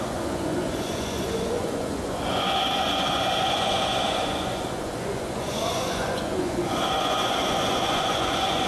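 Slow, heavy breathing close to the microphone, with two long breaths a few seconds apart.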